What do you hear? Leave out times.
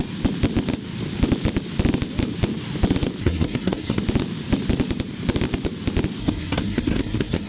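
Fireworks display.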